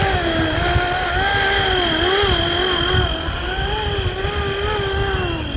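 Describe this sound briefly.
Flywing 450-size electric RC helicopter in flight, its motor and rotor whine wavering up and down in pitch as it manoeuvres. Wind rumbles on the microphone underneath.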